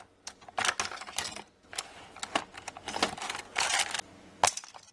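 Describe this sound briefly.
Handfuls of desktop RAM modules clattering and rattling against each other and a plastic parts bin as they are grabbed out, in irregular bursts of clicks and scrapes.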